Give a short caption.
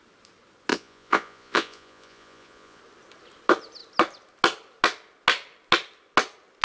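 Hatchet chopping into pine logs.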